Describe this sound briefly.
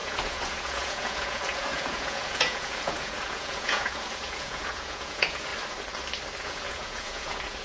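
Pancit noodles in sauce sizzling steadily in a frying pan as they are stirred with a wooden spoon, with a few light knocks.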